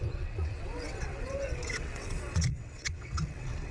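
Wind buffeting the microphone of a camera mounted on a Slingshot reverse-bungee ride capsule as it flies and swings after launch, with faint shouts from the riders. Sharp clanks sound about two and a half and three seconds in, the loudest at the first.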